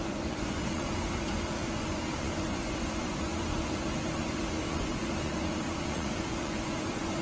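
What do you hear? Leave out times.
Steady engine and airflow drone inside the cabin of a Boeing 777-200ER, with a constant hum over a low rumble.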